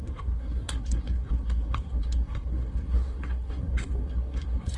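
A person chewing a hard, crunchy protein bar with crisped rice pieces, giving many irregular short crunches. A low steady hum runs underneath.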